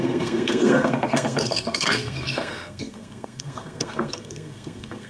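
Scattered light metallic clinks and taps as tools and fittings are handled at a small wood lathe.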